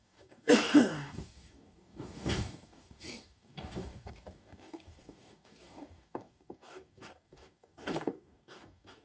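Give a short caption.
Scattered clicks, knocks and rubbing of a red plastic gasoline can and its pour spout being handled and fitted.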